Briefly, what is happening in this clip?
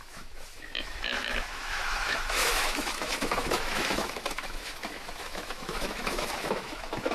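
A group of pigs crowding a feed pan and eating, grunting and squealing throughout.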